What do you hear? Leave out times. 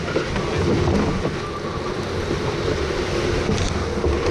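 Canoe hull scraping and rustling through brush and spruce branches as it is slid down a steep slope on a rope, with several sharp knocks of the hull against branches or ground.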